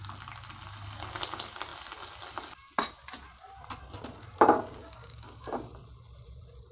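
Ghee sizzling as chopped almonds roast in it in the halwa pan; the hiss cuts off suddenly about two and a half seconds in. After that, a wooden spatula scrapes and stirs through the thick jaggery halwa in short strokes.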